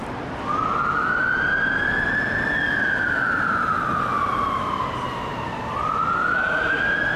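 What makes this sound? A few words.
fire engine siren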